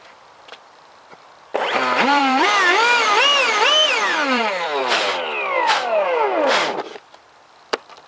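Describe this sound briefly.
Crunching and rustling handling noises and a quick run of ticks.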